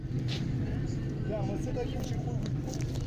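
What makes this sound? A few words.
boat engine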